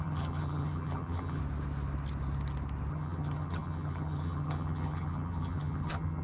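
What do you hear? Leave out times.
Steady low drone of a motor running at constant speed.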